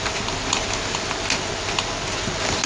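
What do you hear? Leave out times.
Irregular small clicks and taps from a laptop being taken apart by hand: screws and small plastic and metal parts being worked loose and handled at the frame beside the keyboard.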